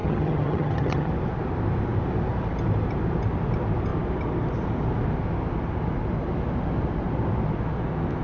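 Steady road and wind noise heard inside the cabin of a 2016 Renault Espace cruising on a motorway at about 110 km/h. It is a quiet cabin, measured at about 65–66 dB at 120 km/h.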